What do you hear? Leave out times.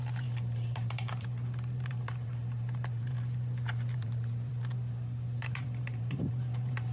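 A screwdriver backs small screws out of the plastic back plaque of a Gemmy singing fish, making scattered small clicks and plastic taps over a steady low hum.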